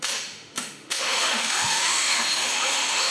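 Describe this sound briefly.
Starter motor cranking a Perodua Myvi engine with a compression gauge fitted in place of a spark plug.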